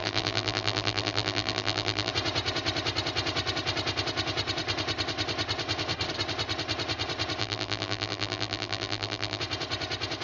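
Helicopter in flight, with a rapid regular beating of the rotor over steady turbine noise, heard from outside the airframe; it fades away near the end.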